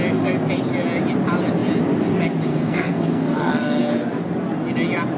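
A man's voice speaking, over a steady low background hum of a busy room.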